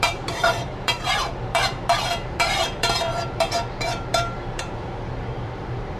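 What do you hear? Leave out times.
A metal spoon scraping and clanking against a frying pan in a quick run of sharp strokes as cooked greens are scraped out into a plastic container.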